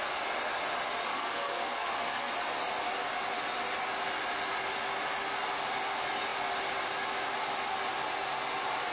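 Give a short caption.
Handheld hair dryer running steadily on a high setting, a constant rush of blown air with a faint steady motor whine.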